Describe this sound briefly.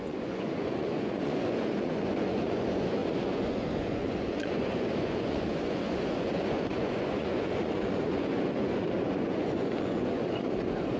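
Steady rush of small surf waves breaking and washing up a shallow beach, mixed with wind on the microphone.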